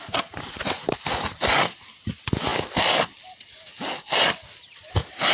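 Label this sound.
scraping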